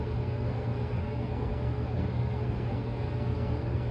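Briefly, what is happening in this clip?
Steady low mechanical hum throughout.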